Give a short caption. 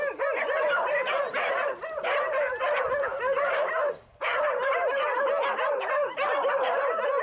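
A pack of beagles baying at a wild boar held at bay ("au ferme"), the stationary bay that signals the boar has stopped and is being held by the dogs. Many voices overlap almost without pause, broken by a few short lulls.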